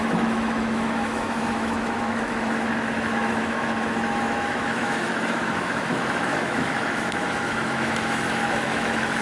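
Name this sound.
tractor engine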